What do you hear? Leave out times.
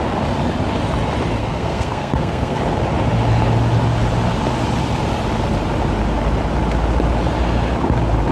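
Steady heavy rain falling, with a few sharp taps scattered through it.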